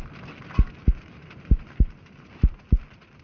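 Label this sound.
quenching blade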